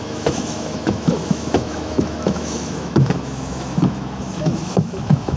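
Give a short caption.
Footsteps on wooden steps and boards.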